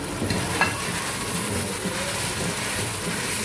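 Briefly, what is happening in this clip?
Chicken pieces and chopped vegetables sizzling steadily in sauce in a non-stick pot as a spatula stirs them.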